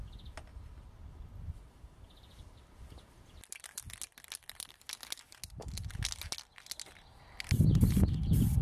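Outdoor sound: a low rumble, faint bird chirps, and a run of light clicks and knocks from about three to seven seconds in as a steel ATV wheel hub is handled and set down on a wooden stump. Near the end a louder low rumble lasts about two seconds, then the sound cuts off.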